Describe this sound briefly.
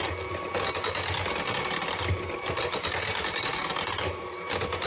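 Electric hand mixer running, its beaters rattling rapidly in a bowl as evaporated milk is mixed into sweet potato pie filling.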